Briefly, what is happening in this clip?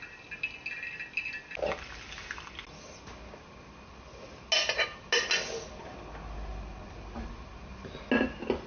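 Hot water poured in a thin stream from a kettle onto coffee grounds in a ceramic pour-over dripper, a soft trickle and fizz.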